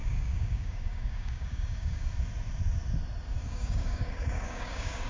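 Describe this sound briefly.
Turbine engine of an RC F-16 model jet in flight.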